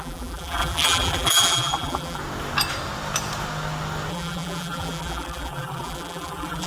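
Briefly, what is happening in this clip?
Sharp metal clinks of steel parts being handled in a milling-machine vise fixture.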